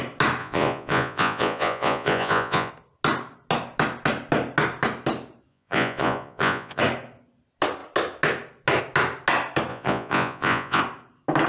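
A hammer striking the tops of wooden bucket staves in quick blows, about four a second, in four runs with short pauses between. The staves are being knocked down level inside the hoop, leaving two taller ones as ears for the rope handle.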